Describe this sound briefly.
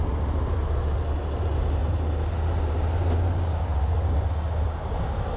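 Motorcycle riding at highway speed: a steady low engine rumble mixed with wind rush and road noise.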